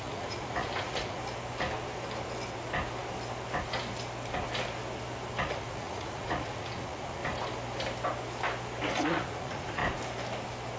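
Industrial sewing machine turned slowly by hand at the handwheel, each stitch giving a small click, roughly two a second at an uneven pace, over a steady low hum.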